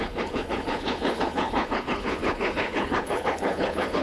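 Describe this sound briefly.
HM Dockyards No19 steam locomotive working a freight train.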